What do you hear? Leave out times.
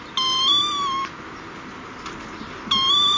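Six-week-old kitten meowing: seven loud, drawn-out meows, the first four long and the last three shorter.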